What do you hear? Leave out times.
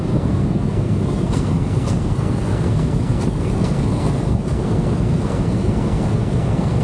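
Steady low rumble of a vehicle on the move: road and engine noise, with wind noise on the microphone.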